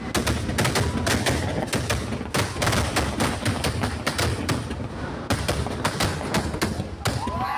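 Fireworks going off overhead in a rapid, irregular run of bangs. The bangs stop about seven and a half seconds in, and crowd voices and cheering take over.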